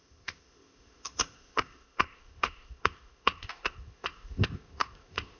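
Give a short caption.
Firewood being split by hand.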